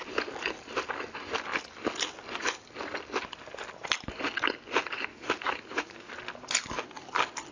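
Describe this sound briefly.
Close-miked crunching and chewing of extra crispy fried buffalo chicken nuggets, a dense, irregular run of sharp crackles from the crisp breading.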